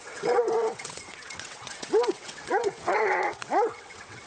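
Hunting scent hounds baying on the trail of a wild boar: about six short, rising-and-falling bays at irregular intervals, two of them held a little longer.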